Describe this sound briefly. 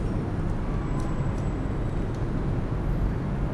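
Steady low rumble and hiss of background noise with a low hum under it, and a few faint clicks.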